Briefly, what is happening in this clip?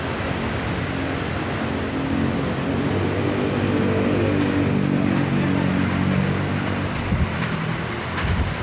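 Electric commuter trains (JR 203 and 205 series EMUs).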